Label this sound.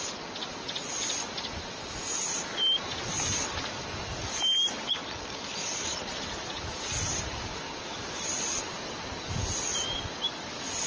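insects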